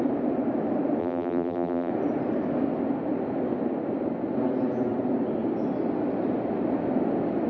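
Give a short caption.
Steady, continuous rumble of the Flying Scotsman steam train, locomotive and coaches, rolling across the steel Forth Bridge, heard from a distance. A few faint high chirps sit above it.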